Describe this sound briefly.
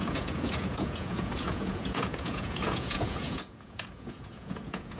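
Two ferrets play-fighting in a wire cage: scuffling, paws and claws scrabbling on the cage floor, and many small clicks and rattles.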